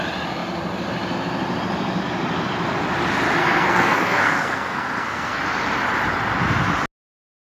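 Highway traffic noise as a tractor-trailer passes and pulls away with cars following, tyre and engine noise swelling again about three and a half seconds in. The sound cuts off abruptly about six and a half seconds in.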